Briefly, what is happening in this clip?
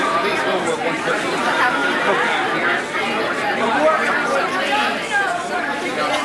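Many people talking at once: indistinct, overlapping crowd chatter with no single voice standing out.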